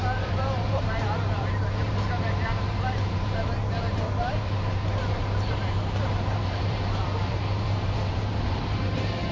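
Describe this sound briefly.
A skydiving plane's engine and propeller droning steadily inside the cabin, a low even hum.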